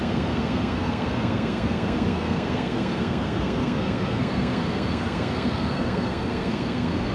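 Seoul Subway Line 1 electric train pulling out of the station, heard from the platform behind the platform screen doors: a steady rumble of the cars running along the track. A thin high whine joins about four and a half seconds in.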